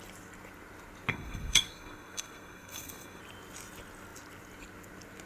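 Utensil clinking against a plate: a knock about a second in and a sharper clink just after, then a few faint ticks, over a quiet steady hum.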